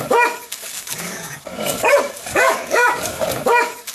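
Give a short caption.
A dog barking angrily in quick bursts of four or five barks, with short pauses between the bursts.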